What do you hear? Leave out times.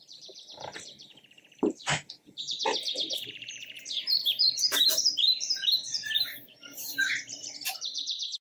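Birds chirping and tweeting in short high bursts, with a few scattered clicks.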